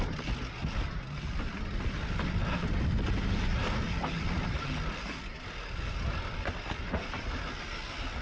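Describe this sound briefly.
Mountain bike riding down a rough dirt singletrack: tyres rolling over dirt and roots and the bike rattling, with irregular knocks and clatters over bumps.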